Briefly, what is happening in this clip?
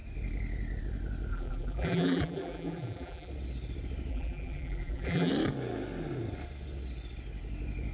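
2012 Mercedes E63 AMG's twin-turbo V8, with aftermarket downpipes, X-pipe and exhaust cutouts, idling steadily.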